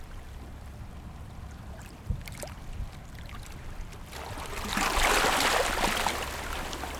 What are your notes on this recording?
Sound of the waves, Very hot weather, Zoom H6 XY